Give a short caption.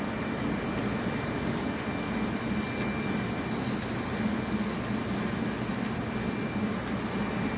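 Roland 206 sheet-fed offset printing press and its feeder running: a steady mechanical din with a faint, even high whine.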